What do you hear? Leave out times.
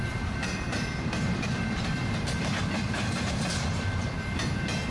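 Double-stack intermodal train of loaded well cars rolling past: a steady rumble of steel wheels on rail, with clicks as the wheels cross rail joints and a thin, steady high whine.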